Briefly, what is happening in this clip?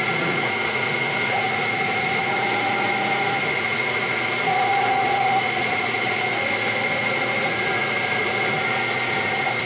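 Sherline CNC mill running steadily as an end mill cuts a Delrin bar on the rotary fourth-axis table, with a constant high whine throughout.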